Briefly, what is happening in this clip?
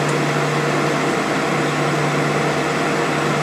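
Steady airliner cabin noise while taxiing: engines running at low taxi power and the cabin ventilation hissing.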